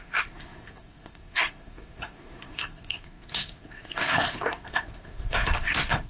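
Scattered small clicks and taps of hard plastic being handled: a 3D-printed bracket clipped around an HDMI cable and pushed into a tight-fitting hole in the Amiga 500's plastic case. The sharpest click comes about three and a half seconds in, with a brief rustle after it and a quick run of clicks near the end.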